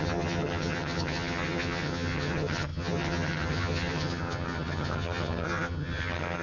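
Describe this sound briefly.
Mountain bike riding down a dirt park trail: a steady rush of wind and tyre noise, with frequent knocks and rattles from the bike over rough ground.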